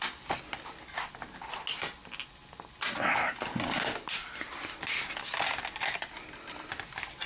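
Irregular sharp plastic clicks and snaps as a DVD is pried off the centre hub of a clear plastic disc tray, with a few short scrapes of handling in between.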